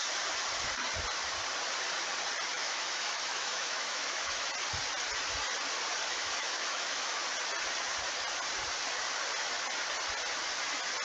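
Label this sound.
background hiss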